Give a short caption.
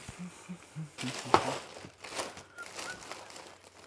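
Plastic packaging crinkling and cardboard rustling as a parcel is unpacked by hand, with many small clicks and taps.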